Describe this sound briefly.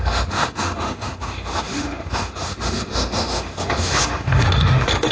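Graphite pencil scratching and rubbing on paper while a drawing is shaded in, broken by short clicks and knocks.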